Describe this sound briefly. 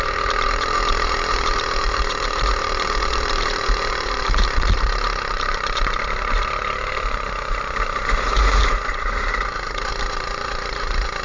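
Go-kart engine running under load on track, its pitch rising and falling with speed through the corners, with several bursts of low rumble from wind on the on-board camera.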